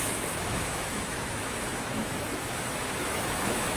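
Sea waves breaking and washing onto a sandy shore: a steady rush of surf that swells slightly at the start.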